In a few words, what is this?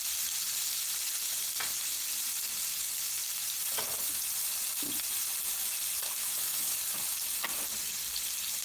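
frying food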